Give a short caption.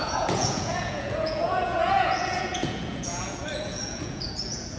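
A basketball bouncing on a hardwood gym floor, with shouting voices of players and spectators echoing in a large gymnasium.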